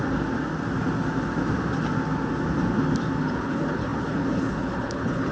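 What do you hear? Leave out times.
Seoul Line 1 rheostat-controlled electric train running at speed, heard from inside the carriage: a steady rumble of wheels on rail with a hum from the running gear and a few faint clicks.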